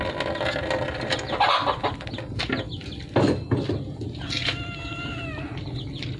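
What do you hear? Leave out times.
Puppies eating rice from a metal basin, with short knocks and clicks of muzzles and paws against the metal.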